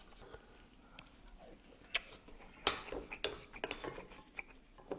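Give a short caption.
Wooden spoon scraping and knocking against a stainless steel bowl and a black rice bowl as broth is scooped and mixed into rice, in many short irregular clinks and scrapes, with close-up chewing.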